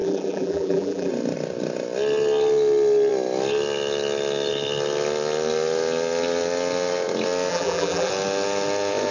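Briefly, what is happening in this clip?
Motorcycle engine running under way.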